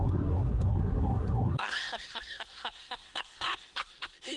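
A siren-like wail rising and falling about three times a second over the low rumble of a moving car. It cuts off abruptly just under two seconds in and gives way to quick, regular bursts of snickering laughter.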